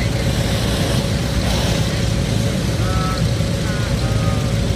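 Outdoor ambience: a steady low rumble with a faint steady hum, and a few short high chirps about three to four seconds in.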